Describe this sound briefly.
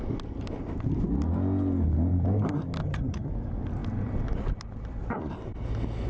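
Suzuki SV650S V-twin engine winding down under hard braking.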